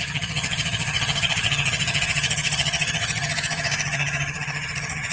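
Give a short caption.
Tractor's diesel engine running steadily under load while it puddles a flooded rice paddy, churning water and soil into mud before rice planting.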